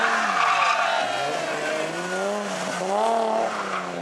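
BMW E30 rally car drifting through a tight bend, its tyres squealing as it slides, while the engine's revs rise and fall several times as the driver works the throttle and pulls away.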